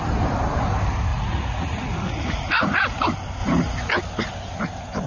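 Mini Goldendoodle puppies play-fighting, letting out about six short, high yips in the second half, two of them louder than the rest. A low rumble runs under the first half.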